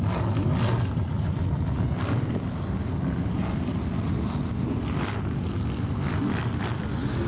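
A big-tyred mud-bog truck's engine running steadily as it drives slowly across a field, with short bursts of noise mixed in.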